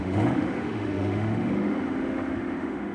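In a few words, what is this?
truck engine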